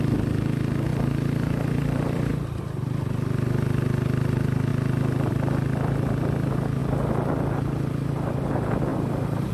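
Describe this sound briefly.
Motorcycle engine running steadily while riding along a road.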